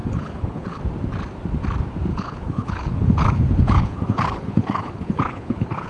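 A faint, regular series of sharp knocks or claps, about two a second, louder around the middle.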